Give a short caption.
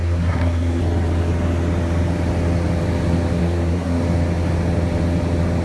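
Single-engine light aircraft's piston engine and propeller droning steadily, heard inside the cabin.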